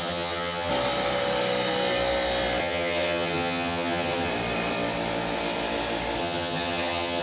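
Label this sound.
tile saw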